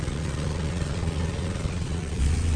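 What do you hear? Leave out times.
An engine running steadily.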